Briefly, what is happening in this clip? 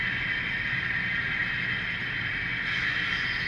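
Model railroad train running on the layout, pulled by model diesel locomotives: a steady hum and whine of the motors and wheels rolling on the rails.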